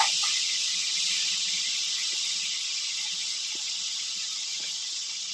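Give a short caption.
Chopped vegetables (greens, potato, eggplant) sizzling in hot oil in a large metal kadai: a steady high hiss that slowly dies down, with a few faint clicks.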